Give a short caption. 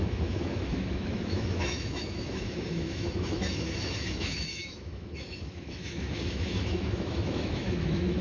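Loaded ethanol tank cars of a freight train rolling past on a curve: steel wheels rumbling and clicking over the rails, with a steady squealing whine from the wheels.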